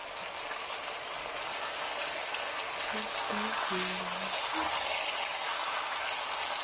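Oxtail pieces sizzling steadily as they brown in hot oil in a Dutch oven with sofrito.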